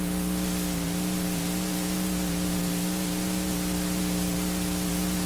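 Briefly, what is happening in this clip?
Steady electrical hum with tape hiss from the blank end of an old videotape being played back: one low buzzing tone with several fainter overtones above it, and no programme sound.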